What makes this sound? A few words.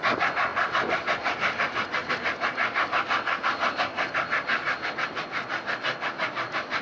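steam locomotive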